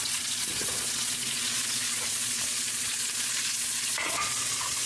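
Sliced onions and green chilies sizzling in hot oil in a non-stick pan, stirred with a spoon that scrapes and knocks against the pan, once just after the start and again near the end.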